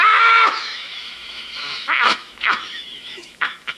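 A man's hysterical laughter: a long, held, high laughing cry that breaks off and echoes away under a second in. After a pause come two short, breathy gasping bursts, and a fainter one near the end.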